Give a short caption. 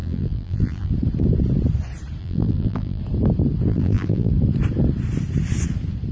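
Uneven low rustling and rumbling close to the microphone as a gloved hand breaks up clods of damp ploughed soil and handles a freshly dug copper coin.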